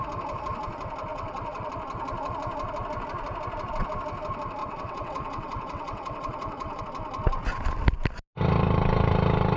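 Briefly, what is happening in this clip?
Small outrigger fishing boat's engine running steadily.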